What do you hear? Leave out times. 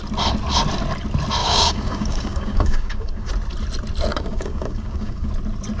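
Water splashing and trickling in irregular bursts, over a steady low hum of machinery.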